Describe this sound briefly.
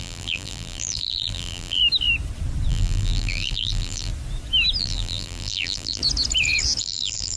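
A small songbird singing a long, varied run of short, quick chirps, trills and sweeping notes, with a faint low rumble underneath.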